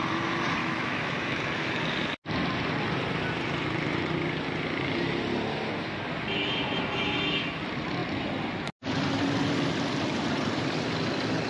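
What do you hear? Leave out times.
Busy street traffic with vehicle engines running steadily.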